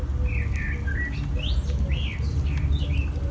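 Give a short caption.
Small birds chirping in several scattered bursts over a low steady rumble.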